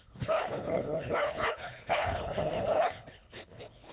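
A dog barking at its own reflection in a mirror: three loud, drawn-out barks in the first three seconds, then a few weaker sounds that fade near the end.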